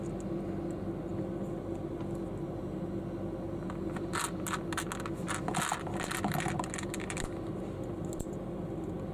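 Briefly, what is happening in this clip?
Small Lego-compatible plastic building bricks clicking and rattling as they are handled and pressed together.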